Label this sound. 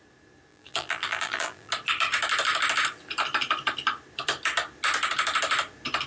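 keyboard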